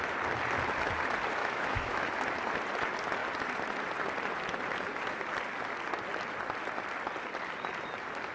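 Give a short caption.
Large audience applauding steadily.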